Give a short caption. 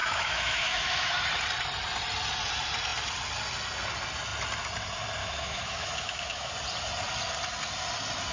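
O gauge model train running along elevated garden track: a steady mechanical whirring and clatter from its motor and wheels on the rails.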